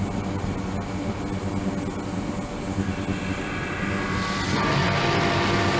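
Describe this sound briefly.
Ultrasonic tank running with water circulating through it: a steady rushing noise with faint steady tones.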